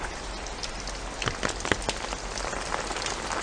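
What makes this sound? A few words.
rain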